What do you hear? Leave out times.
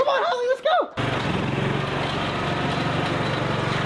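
John Deere riding lawn tractor's engine running steadily at an even speed as it pulls a small cart.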